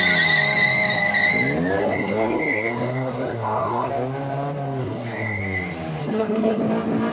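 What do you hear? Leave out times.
Car engine revved hard again and again.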